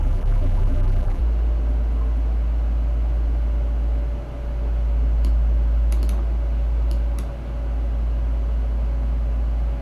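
Steady low electrical hum, with a few soft computer mouse clicks in the middle as a piece is picked up and moved on screen.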